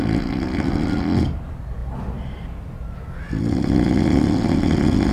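A man's loud, put-on snoring as a prank: two long snores with a pause between, the first ending about one and a half seconds in, the second starting about three and a half seconds in.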